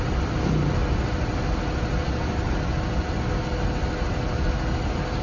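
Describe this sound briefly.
Steady engine drone and road rumble heard from inside the cab of a state-transport (SETC) diesel bus cruising on a highway.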